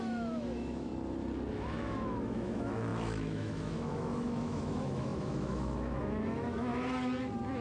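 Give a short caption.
A string of motorcycles passing at speed one after another, their engines revving, each one's pitch rising and falling as it goes by.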